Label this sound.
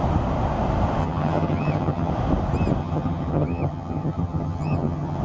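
oystercatcher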